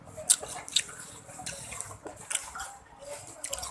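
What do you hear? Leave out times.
Short, irregular wet clicks and smacks of a person eating rujak, pieces of fruit dipped in chili sauce, by hand: fingers working the sauced fruit and mouth biting and chewing it.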